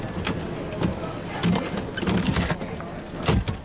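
Overhead luggage bins in an airliner cabin being opened and bags handled: a run of irregular clicks and knocks, the loudest about three and a half seconds in.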